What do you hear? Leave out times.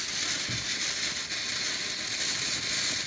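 Silver Demon firework fountain burning, its spark jet giving a steady hiss.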